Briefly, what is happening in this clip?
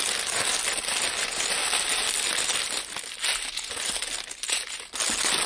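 Clear plastic packaging crackling as hands rummage through a large plastic bag and pull out dozens of small plastic bags of diamond painting drills. The crinkling is steady.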